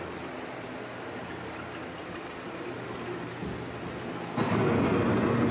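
Recorded thunderstorm effect played over the ride's speakers: a steady rushing of rain with thunder rumbling, which swells suddenly louder about four and a half seconds in.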